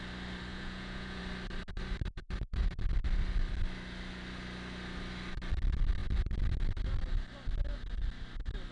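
Gusts of wind buffeting the microphone, coming in about two seconds in and again from about halfway, over a steady engine hum.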